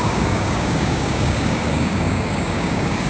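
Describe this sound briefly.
Steady traffic noise from vehicles on a multi-lane toll road.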